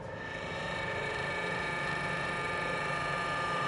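Golden Power GP68 hydraulic hose crimping machine running under load as its dies close to crimp a 3/4-inch hose fitting. A steady hum with several whining tones grows slightly louder as the crimp goes on.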